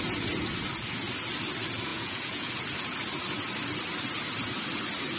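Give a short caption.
Steady mechanical noise of an artificial rice extrusion production line running.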